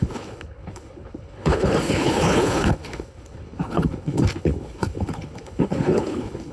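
Handling noise as hands work with objects close to the microphone: scattered knocks and taps, with a loud rustle about one and a half seconds in that lasts about a second.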